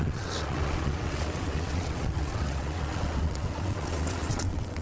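Wind buffeting the microphone outdoors, a steady low rumble with rushing noise above it.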